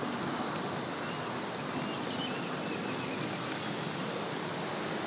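Steady outdoor field ambience: an even rushing background with insects trilling in a fast, high, pulsing chorus throughout.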